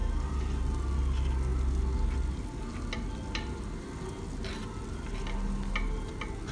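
Tabletop wet grinder running, its stone rollers churning soaked rice and milk into a thick batter in the steel drum. A steady gritty churning noise over a low motor hum, with a few short sharp clicks in the second half.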